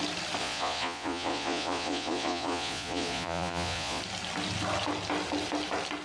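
A metal spoon stirring spice paste and water in a small steel bowl, scraping and clinking against the sides in quick, irregular ticks, over a steady sizzle from the pan on the stove.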